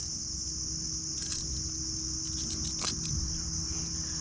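Steady chorus of insects from the bankside vegetation: a continuous high-pitched buzz that does not let up. A couple of faint clicks come over it, about one and a half seconds in and again about three seconds in.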